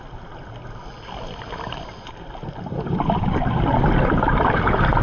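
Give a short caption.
Scuba regulator exhaust bubbles gurgling and rushing, heard underwater.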